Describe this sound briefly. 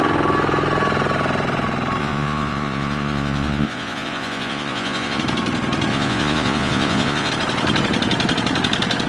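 Single-cylinder diesel engine of a two-wheel walking tractor chugging under load, a loud, steady knocking run. Its sound changes abruptly a few times as the shots cut.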